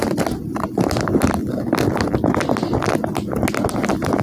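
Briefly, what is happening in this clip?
Plastic wrapper crinkled and rustled in the hands, with dense, irregular crackles throughout.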